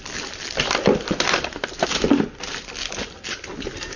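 Plastic wrapping crinkling and rustling as a plastic-wrapped box is handled and lifted, in irregular crackles, loudest about a second in and again just past two seconds.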